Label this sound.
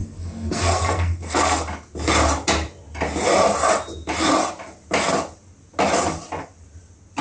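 spatula scraping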